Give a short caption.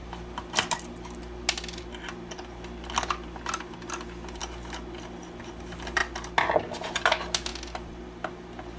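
Irregular clicks, taps and rattles of small plastic toy parts, wires and hand tools being handled and set down on a workbench during a teardown, with the occasional snip of side cutters through wire. A steady low hum runs underneath.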